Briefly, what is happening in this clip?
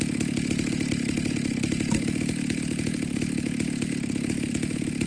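Two-stroke chainsaw running at idle.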